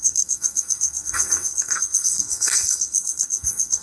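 Steady, high-pitched pulsing chirp of an insect, about nine pulses a second, behind a pause in speech. A single sharp click a little before three seconds in.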